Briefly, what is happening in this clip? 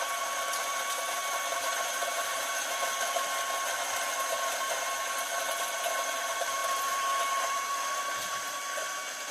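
Timemore Sculptor 078S electric flat-burr coffee grinder, set to about 800 RPM at a fine espresso setting.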